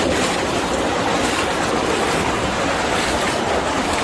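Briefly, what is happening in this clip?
Creek water rushing steadily down a small cascade over sandstone boulders, with faint splashes now and then as the hiker wades through the stream.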